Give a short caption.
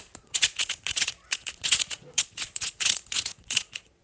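3x3 speedcube being turned fast in a timed solve: rapid plastic clacking of the turning layers in quick runs, broken by short pauses.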